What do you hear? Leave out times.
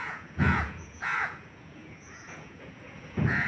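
Crows cawing in a long run of short, harsh calls, pausing and starting again.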